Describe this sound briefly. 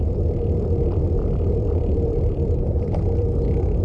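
Wind buffeting the camera's microphone and tyres rumbling on pavement while a bicycle rides along at speed, with a steady hum underneath.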